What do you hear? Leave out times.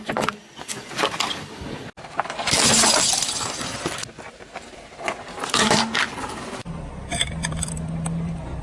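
Car tyre rolling slowly over small plastic toys and Play-Doh tubs on asphalt, crushing them in a run of separate cracks, crunches and pops of breaking plastic, with gritty crackling as the tread presses the pieces into the ground.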